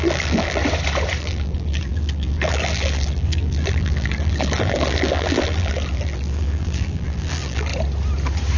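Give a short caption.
A hooked coho salmon splashing and thrashing at the water's surface, with short bursts of splashing and sloshing, over a steady low rumble.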